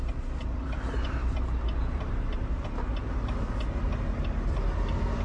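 Semi-truck's diesel engine running low and steady, heard inside the cab as the truck pulls forward slowly. A faint regular ticking about three times a second runs over it, and a steady low tone comes in about four seconds in.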